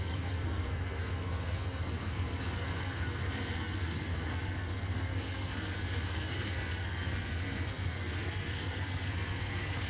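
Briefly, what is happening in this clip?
Amtrak Superliner passenger cars rolling past on the rails, a loud and steady rolling rumble.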